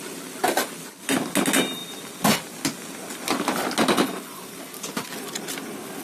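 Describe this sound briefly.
Kitchen clatter at a stainless-steel pot of boiling water: irregular clinks and knocks of utensils against the pot, with a run of quick knocks and scrapes as sliced shallots and garlic are pushed off a wooden cutting board into it, over a steady low background.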